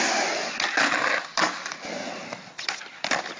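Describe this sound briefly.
Skateboard urethane wheels rolling on smooth concrete, broken again and again by sharp clacks of the board's tail popping and the deck landing on the concrete.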